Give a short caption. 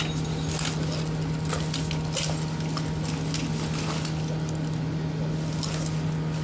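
SCBA pack and firefighter turnout gear being handled.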